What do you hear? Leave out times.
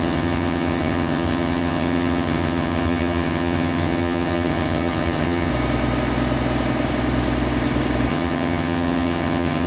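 The engine of a river passenger boat runs steadily, heard from on board, with an even, unbroken hum and no change in speed.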